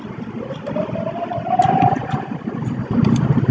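A few faint computer mouse clicks over low background hiss, the clearest about one and a half seconds in, with a faint tone rising slowly in pitch through the middle.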